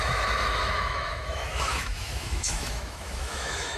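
A long breathy exhale close to the microphone, starting suddenly and fading over about two seconds, with a brief faint scuff later on.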